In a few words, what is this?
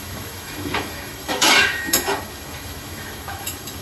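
kitchen utensils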